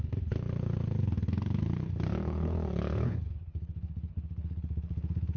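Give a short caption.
Yamaha YFZ450 quad's single-cylinder four-stroke engine running, with repeated throttle blips and revs that rise and fall.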